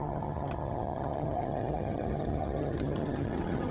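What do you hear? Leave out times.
MTH O-scale R62A subway model train running along its track, a steady rumble that grows louder, with scattered clicks.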